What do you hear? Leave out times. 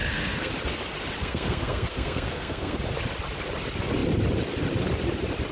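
Heavy rain pouring down in a steady rush, with wind buffeting the microphone.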